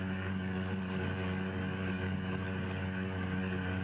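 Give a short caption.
A 1996 Sea-Doo GSX personal watercraft's two-stroke engine running at steady high throttle under way, its drone holding an even pitch, over the rush of water spray.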